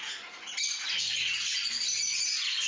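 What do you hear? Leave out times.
Budgerigars chattering: a dense, continuous warbling of many quick chirps, with a couple of brief lulls.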